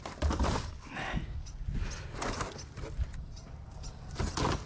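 Cardboard boxes rustling, scraping and knocking as they are dropped back into a plastic wheelie bin, with a loud knock about half a second in and another near the end.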